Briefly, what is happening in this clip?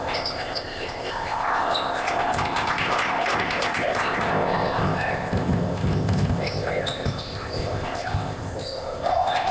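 Basketball game sounds in a gym: a ball dribbled on the hardwood court, with indistinct voices of players and spectators calling out.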